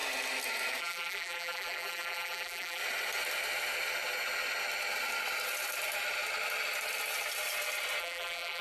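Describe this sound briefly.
Radio-controlled scale model Cat 966 wheel loader working, a steady mechanical whine from its small electric motors and gearing. A lower tone cuts in and out a few times as it drives and works its bucket.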